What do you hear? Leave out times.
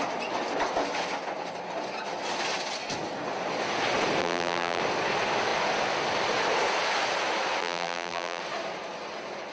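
Concrete and masonry crashing down as a section of a building collapses onto a demolition excavator.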